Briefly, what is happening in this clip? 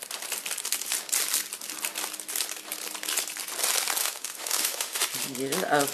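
Plastic jewellery packaging crinkling and rustling steadily as pieces are handled.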